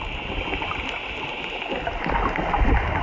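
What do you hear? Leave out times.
Water sloshing and gurgling around a camera held underwater, muffled, with irregular low thumps as it moves through the water.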